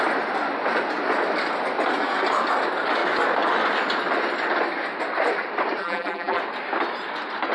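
Freight train cars (covered hoppers, then a tank car) rolling past at close range. A steady rolling noise is broken by many sharp clicks and rattles as the wheels pass over the track.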